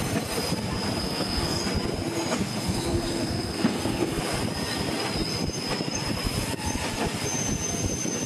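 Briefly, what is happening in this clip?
Rhaetian Railway Bernina line train running through tight curves, its wheels squealing in a steady high tone over the continuous running noise of the cars on the track.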